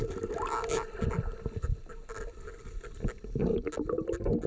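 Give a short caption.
Muffled underwater noise heard through a camera's waterproof housing: water rushing and gurgling, with scattered knocks and taps.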